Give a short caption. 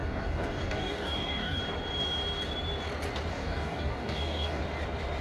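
Diesel freight locomotives passing close by.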